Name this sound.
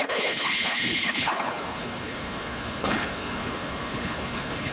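rip saw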